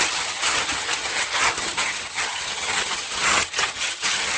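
Clear plastic shoe bag crinkling and rustling as a shoe is worked out of it by hand, with many small crackles.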